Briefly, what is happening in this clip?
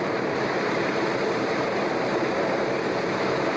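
Large passenger hovercraft running, its four pylon-mounted propellers and engines making a steady, unbroken drone with a constant hum.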